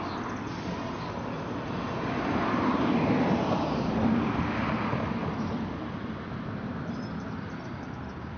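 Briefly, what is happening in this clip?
A vehicle passing along the street.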